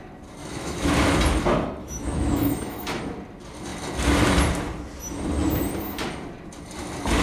Kraaienest, Zaandam, Netherlands - Inside the Jonge Schaap sawmill.
Het Jonge Schaap is the wooden wind powered sawmill, located in the Zaanse Schans, in the municipality of Zaanstad. The original mill was built in 1680 and demolished in 1942. In 2007, a replica of the mill at between the mills "De Zoeker" and "De Bonte Hen" was built. The velocity of the saw depends on the wind. It was rather mild weather.